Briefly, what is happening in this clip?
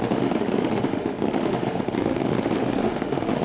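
Daytime fireworks fired from a barge: a dense, continuous rolling rumble of rapid-fire reports.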